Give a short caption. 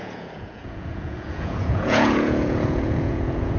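Mercedes-Benz CLS63 AMG Shooting Brake's twin-turbo V8 accelerating hard and revving up through the gears.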